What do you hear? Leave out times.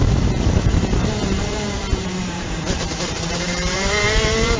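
A CRG Pro Shifter kart's 125cc two-stroke shifter engine, heard onboard at racing speed.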